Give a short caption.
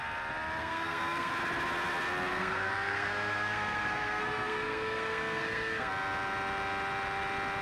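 Suzuki GSX-R600 K4 inline-four engine heard from onboard at speed, its revs rising and falling through the corners.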